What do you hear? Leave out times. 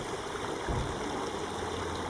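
Water jets spraying from a perforated bamboo pipe and splashing into a shallow spring-fed stream, a steady rushing patter.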